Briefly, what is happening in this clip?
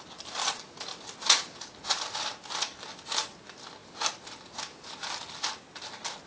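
V-Cube 7 (7x7x7 plastic twisty puzzle) having its layers turned by hand: irregular runs of quick plastic clicks and clacks, broken by brief pauses.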